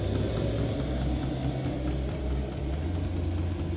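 Vevor 8 kW diesel air heater running steadily, not terribly loud: a low, even hum from its fan and burner, with faint regular ticks from its fuel dosing pump.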